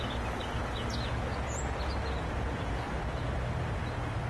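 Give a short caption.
Outdoor background: a steady low rumble with small birds chirping faintly and intermittently.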